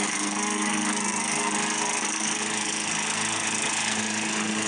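Walk-behind gasoline lawn mower engine running at a steady, even pitch as the mower is pushed through the grass.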